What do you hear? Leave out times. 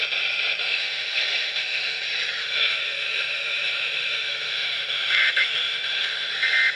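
Weather alert radio switched to FM, its speaker giving out a steady, loud static hiss over a low hum.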